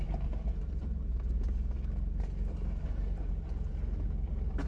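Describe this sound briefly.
Off-road vehicle driving a rough trail: a steady low engine and driveline rumble with scattered knocks and rattles as it moves over bumps.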